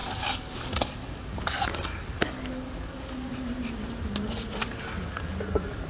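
A low buzzing hum that wavers in pitch, with scattered short rubbing and clicking sounds as hands grip and turn a slippery eel.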